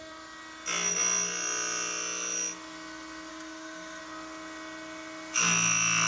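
Harig 618 hydraulic surface grinder running, its abrasive wheel spinning with a steady hum while the hydraulic table carries a steel block back and forth beneath it. A loud, high-pitched grinding sets in about half a second in as the wheel bites the steel, lasts about two seconds, then drops back to the running hum, and sets in again near the end.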